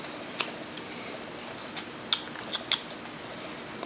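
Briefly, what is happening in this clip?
Carving knife cutting into a small wooden figure by hand.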